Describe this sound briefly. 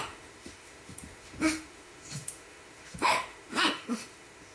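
Young puppy play-barking.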